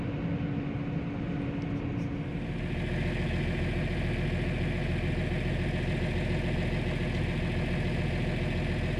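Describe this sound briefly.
Farm tractor engines running steadily at constant speed.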